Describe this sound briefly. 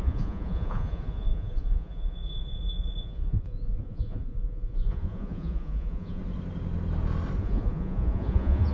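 Car driving.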